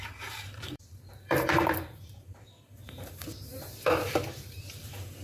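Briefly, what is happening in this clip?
A knife knocking and scraping against a plastic tub and a plate while hard-frozen homemade ice cream is pried out and cut, too firm to come out or cut easily.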